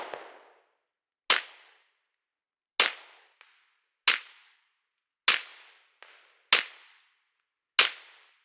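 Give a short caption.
Single shots from a 9mm Polymer 80 Glock 19–type pistol fired at a slow, even cadence.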